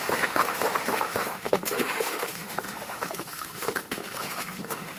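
Water splashing and sloshing in a plastic tub as a toy rifle is scrubbed and swished through it by hand. It comes in irregular splashes that ease off in the second half.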